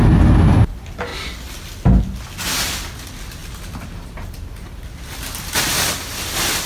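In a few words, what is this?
handling noise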